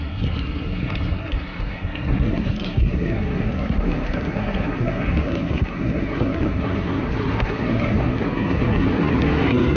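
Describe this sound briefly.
Ocean surf breaking and washing around, with wind buffeting the microphone.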